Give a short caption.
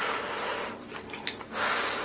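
Close-miked eating of oyster rice soup: chewing, with several short noisy slurps from a spoon and a few light clicks.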